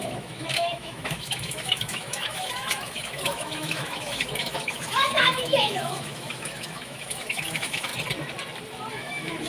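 Children's voices and chatter in the background, over faint crackling and bubbling from a thick sweet-savoury sauce simmering in a wok.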